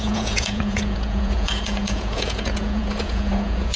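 Scattered small metallic clicks and ticks of needle-nose pliers gripping and turning the threaded adjusting pin on a Mercedes W140 soft-close pump, over a steady low hum.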